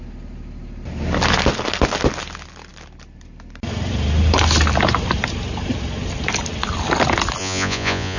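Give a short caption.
A car tyre slowly rolling over and crushing brittle objects.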